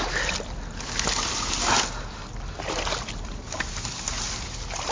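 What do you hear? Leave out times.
Shallow water sloshing and splashing irregularly, with a handful of louder splashes spread through.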